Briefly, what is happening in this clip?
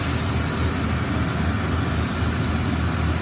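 Pitha frying in hot oil, a steady sizzle over a constant low hum.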